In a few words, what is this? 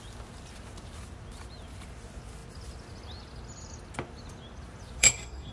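birds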